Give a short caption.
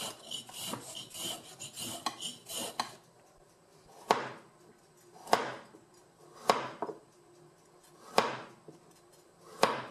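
Chef's knife chopping vegetables on a cutting board.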